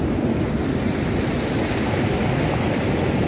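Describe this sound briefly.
Ocean surf breaking and washing up a stony shore.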